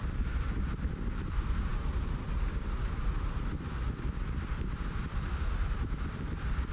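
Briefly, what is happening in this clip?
Car driving along a road: a steady, even low rumble of tyre and engine noise with some wind noise.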